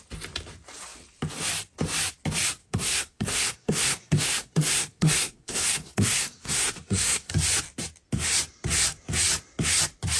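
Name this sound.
wood rubbing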